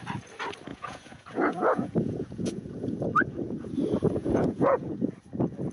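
A German shepherd and a yellow Labrador vocalising in play: a string of short barks and yips, with a brief rising whine about three seconds in.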